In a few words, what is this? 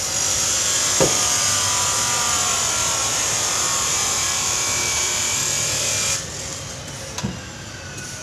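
power tool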